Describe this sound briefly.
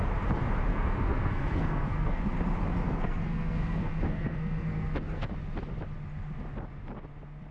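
Engine-swapped Rover Metro running on its Lotus Elise Rover K-series engine, heard from inside the cabin under road and wind noise.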